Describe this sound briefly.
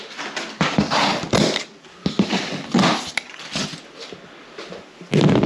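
A large cardboard shipping box being handled and its plastic packing straps pulled off: irregular scraping, rustling and knocks, with several sharper thuds.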